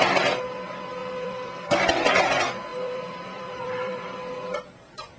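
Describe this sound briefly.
Desktop printer printing.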